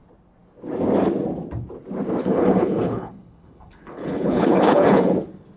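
Vertically sliding lecture-hall chalkboard panels being pushed up along their tracks: three rumbling runs of about a second each, with short pauses between.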